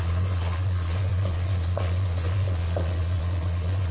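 Cooked-down spinach bubbling and sizzling gently in oil in a steel pot as a wooden spoon stirs it, the spoon knocking the pot about two seconds in and again a second later. The oil has risen to the top, the sign that the dish is done. A steady low hum runs underneath.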